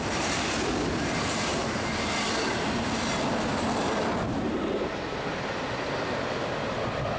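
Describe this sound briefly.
Intermodal freight train of double-stack well cars rolling past, its wheels clicking over the rail joints in a repeating clickety-clack.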